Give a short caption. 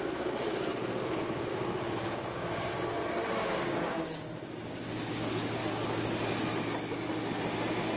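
Diesel-electric locomotive 42101's engine running, heard approaching.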